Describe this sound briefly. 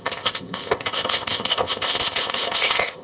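Sped-up hand work on a car's wheel hub: small metal parts clinking, rubbing and scraping, with runs of rapid, evenly spaced clicks.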